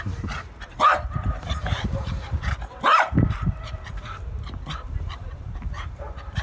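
Dog barking: two sharp, loud barks about two seconds apart, with softer small noises between them.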